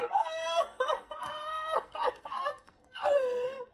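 A person's voice making high, strained, drawn-out non-word sounds: four long notes that slide in pitch, with short breaks between.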